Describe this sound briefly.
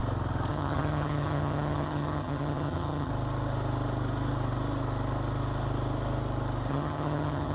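ATV engine running steadily while it is ridden along a dirt trail, its note shifting slightly now and then with throttle.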